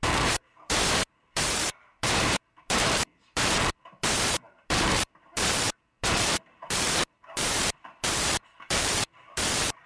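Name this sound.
static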